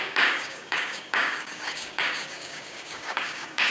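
Chalk writing on a chalkboard: about seven short, irregular strokes, each starting with a sharp tap and tailing off.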